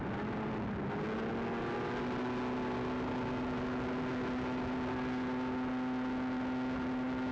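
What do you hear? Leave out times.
Polaris XC 600 snowmobile's two-stroke twin engine at full throttle, heard from the rider's helmet.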